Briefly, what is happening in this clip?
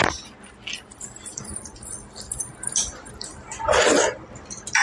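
Close-up eating sounds from a meal of rice and dal eaten by hand.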